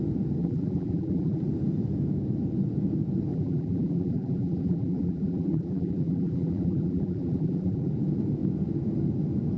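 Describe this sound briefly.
Boeing 777-300ER cabin noise in the climb after takeoff: the GE90 turbofans and airflow heard from inside the passenger cabin as a loud, steady, low drone with a faint steady whine over it.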